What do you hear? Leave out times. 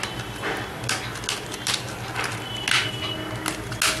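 Plastic back cover of a smartphone being pressed and snapped onto the handset: a series of sharp separate clicks, about six in all.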